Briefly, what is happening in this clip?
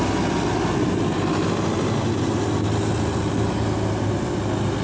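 Diesel engines of farm tractors, a Massey Ferguson 260 and a Belarus, running steadily as they haul loaded sugarcane trolleys past.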